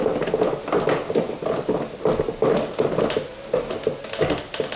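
Thin rubber O-ring being rolled down a highchair's metal leg by hand to sit on top of a wooden footrest: an irregular run of small rubbing taps, several a second.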